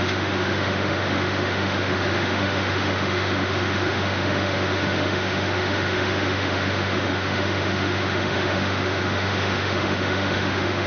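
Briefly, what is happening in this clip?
Truck-mounted borewell drilling rig running steadily: a constant low drone from its engine and air compressor under a loud hiss of compressed air blowing muddy water up out of the borehole.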